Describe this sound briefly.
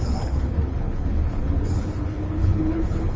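MTR M-Train (Island Line EMU) running in the tunnel: a steady low rumble of wheels and running gear.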